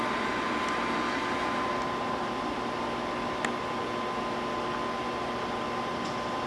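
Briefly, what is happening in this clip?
Steady mechanical hum of electric trains standing at a railway station.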